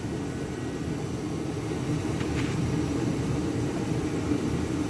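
Steady low rumbling background noise with no clear pitch, like a fan or machinery running.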